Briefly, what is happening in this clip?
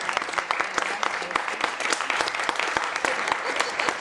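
Audience applauding, loud and sustained, with voices mixed in.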